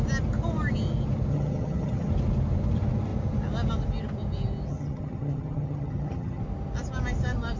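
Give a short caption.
Cab noise of a Kenworth T680 semi truck cruising at highway speed: a steady low engine drone with a constant hum and road noise.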